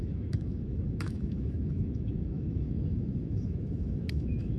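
A steady low rumble with three sharp knocks, about half a second in, shortly after, and near the end.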